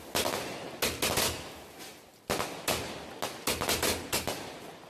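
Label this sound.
fireworks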